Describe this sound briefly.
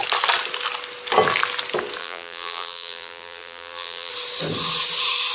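Wet squelching and rustling of hands mixing thinly sliced beef into marinade in a bowl, in several short bouts with soft knocks.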